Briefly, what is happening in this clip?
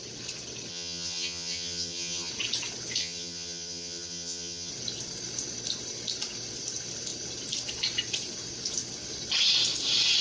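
Kitchen faucet running into a sink while a plastic sprinkler drive unit is flushed under it, with small clicks of handling.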